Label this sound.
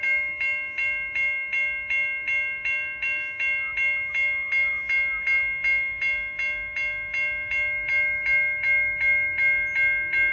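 crossing bell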